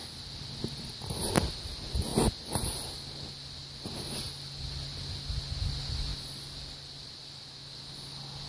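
A steady high-pitched chorus of insects at the lakeshore, with a steady low hum underneath. A few sharp clicks come between about one and two and a half seconds in.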